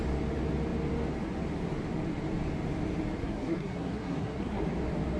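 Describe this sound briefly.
Scania L94UB bus heard from inside its cabin while driving: a steady low drone of the rear-mounted diesel engine and road noise, with a drivetrain whine that rises in pitch a few times as it accelerates.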